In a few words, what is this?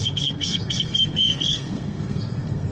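whistle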